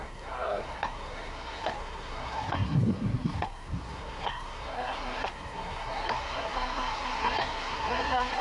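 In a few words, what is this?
wood chopping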